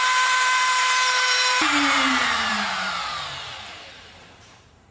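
Trim router motor running at full speed while routing out a hinge recess in a door jamb. About two seconds in it is switched off, and its whine falls steadily in pitch and fades as the motor spins down.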